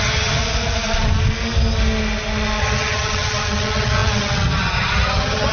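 3DR Solo quadcopter's motors and propellers buzzing steadily as it flies back toward the operator, the pitch wavering slightly as it moves. Wind rumbles on the microphone underneath.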